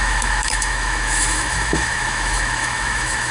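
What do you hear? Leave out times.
Hands handling cotton bracelet threads and a plastic bottle strip: a few small clicks.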